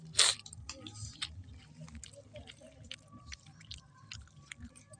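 Eating sounds: a person chewing a mouthful of rice and chicken curry, with many small clicks and one short louder noisy burst about half a second in.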